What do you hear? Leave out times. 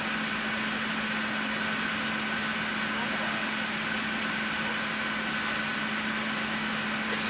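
Airbus A380 cabin noise on the ground with the engines at idle: a steady low hum and a steady higher whine over an even rushing hiss.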